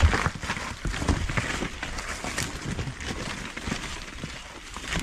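Footsteps crunching through dry fallen leaves and brushing through grass and undergrowth: a dense, irregular run of crackles and rustles.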